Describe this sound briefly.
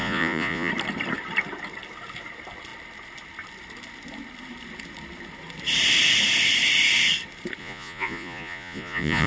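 Scuba diver breathing through a regulator underwater.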